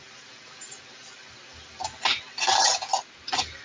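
Small craft supplies being handled on a work table: a faint click about a second in, then a louder cluster of short, sharp clicks and rattles between two and three seconds.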